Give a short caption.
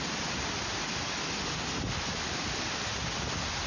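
Waterfall and river rapids: a steady rush of falling and churning water.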